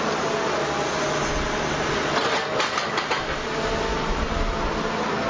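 Large tracked excavator with a rock grab running, a steady engine noise, with a few sharp knocks about two to three seconds in.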